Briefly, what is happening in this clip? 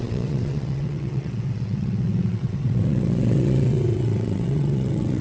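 Street traffic.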